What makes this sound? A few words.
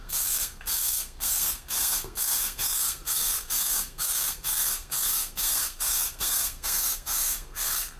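spray can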